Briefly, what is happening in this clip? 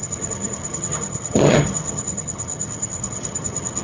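A cricket chirping steadily in a fast, even, high-pitched pulse.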